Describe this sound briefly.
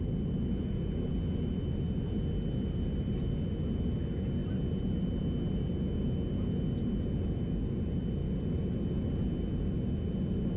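Steady in-flight cabin noise of a Boeing 737-200: a low rumble from its Pratt & Whitney JT8D turbofans and the airflow, with a faint steady high whine.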